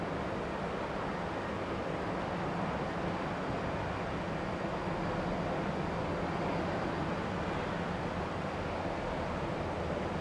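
Steady drone of aircraft engines running on an airport apron, with an even low hum under it and no rises or breaks.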